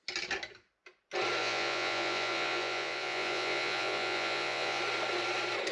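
Electric espresso grinder grinding coffee beans into a portafilter: a couple of clicks as the portafilter is seated, then a steady motor whirr with a low hum for about four and a half seconds that cuts off suddenly just before the end.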